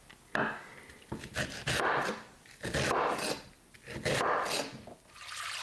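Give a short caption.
A kitchen knife slicing through fresh rhubarb stalks on a wooden cutting board: four or five crunchy cuts.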